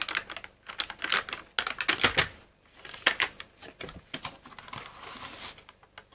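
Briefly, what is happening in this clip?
Cardboard packaging of a pudding four-pack being torn open and crumpled by hand, a dense crackling with short pauses.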